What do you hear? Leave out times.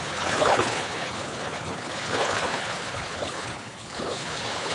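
Ocean surf.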